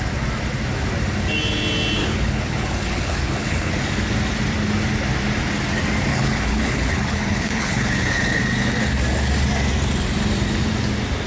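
Steady road traffic noise, with a passing vehicle making it swell about seven and a half to nine and a half seconds in. A brief high tone sounds about one and a half seconds in.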